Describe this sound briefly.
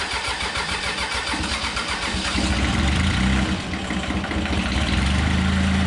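Iseki compact diesel tractor engine starting.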